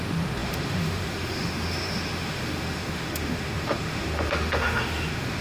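Metal cupping spoon clinking against ceramic cupping bowls: a few sharp clinks about three and a half to four and a half seconds in, the last ringing briefly, over a steady low background hum.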